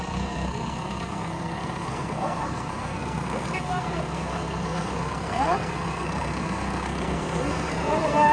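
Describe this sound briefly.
Diesel tractor engines of a Sonalika 750 and a New Holland 3630 running steadily at low revs, with faint voices of onlookers over them.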